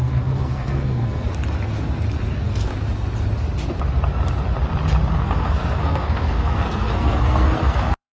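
Steady low rumble of outdoor street noise, like nearby traffic, starting abruptly just after the start.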